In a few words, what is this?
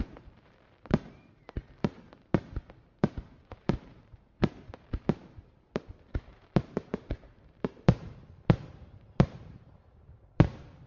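fireworks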